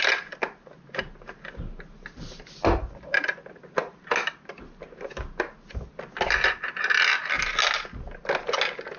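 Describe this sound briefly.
Rubik's Perplexus maze cube turned and tilted in the hands: small metal balls rattle and roll in their plastic mazes in irregular clusters of clinks, along with clicks of the plastic cube pieces as they turn.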